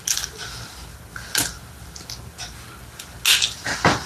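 Cooked blue crab shell cracking and snapping between the fingers as the meat is picked out: a few sharp clicks, spaced out at first, then a quicker run of them from a little before three and a half seconds in.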